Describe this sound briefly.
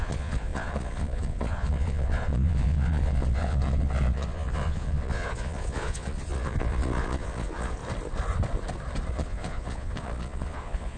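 Hooves of a ridden horse striking a dry dirt track in quick, even hoofbeats.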